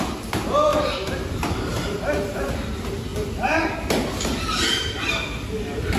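Pigs being herded in a pen with metal rails: a few short high-pitched calls and scattered sharp clanks and knocks.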